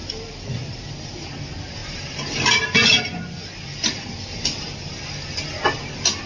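A metal spatula clinking and scraping against a kadhai (wok) of cooking vegetables over a faint steady hiss. There is a louder clatter about three seconds in, then several separate sharp clinks as the pan is stirred.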